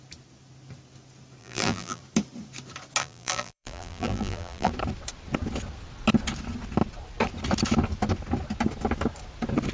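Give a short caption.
Small metal screws clinking and rattling in a plastic dish as fingers pick through them, with scattered clicks of small metal parts being handled.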